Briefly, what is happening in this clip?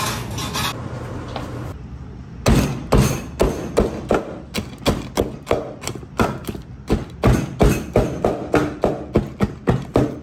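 Rim of a ceramic plate chopping through a whole roast suckling pig.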